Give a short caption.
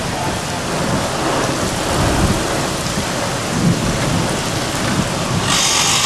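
Storm rain falling hard with wind.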